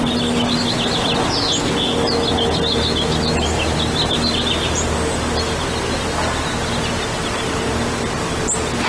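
Small birds twittering in a quick run of high chirps over a steady low mechanical hum; the chirping stops about halfway through, and a short whoosh comes near the end.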